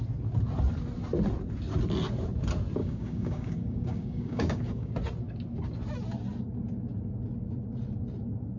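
A steady low mechanical hum of machinery aboard a motor yacht, under scattered knocks and handling noises from a handheld camera being carried through a cabin doorway. There is a sharp click about four seconds in.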